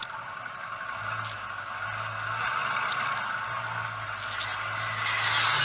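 A vehicle engine running, heard through a dashcam microphone: a steady low hum under a broad rushing noise that grows louder toward the end.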